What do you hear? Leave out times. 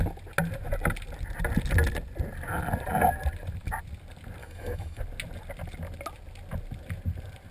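Water movement heard from underwater.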